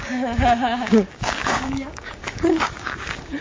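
A woman's voice making drawn-out, wavering playful vocal sounds without clear words, with some rustling between them.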